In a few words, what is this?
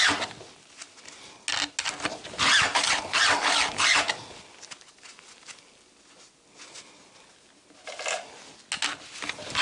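chain file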